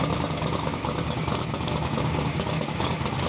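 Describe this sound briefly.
Twin-turbocharged, alcohol-injected V8 of a Pro Mod '70 Camaro drag car idling loud and lumpy.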